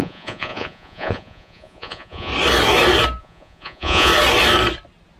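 A round chainsaw file pushed twice across a steel saw-chain cutter tooth to sharpen it: two filing strokes of about a second each, roughly a second apart, with a few light clicks before the first.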